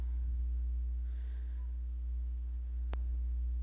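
Steady low electrical hum picked up by the recording microphone, with a single sharp click about three seconds in.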